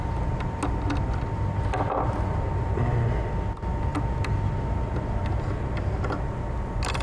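Small, scattered clicks and ticks of a hook being handled and set in a metal fly-tying vise, over a faint steady tone.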